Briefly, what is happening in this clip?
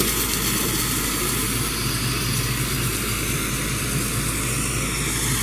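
Massey Ferguson 385 tractor's diesel engine running steadily under load while it drives a rear-mounted cutter through dry straw.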